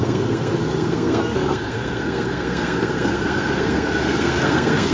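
Steady low rumble of street traffic and running vehicle engines.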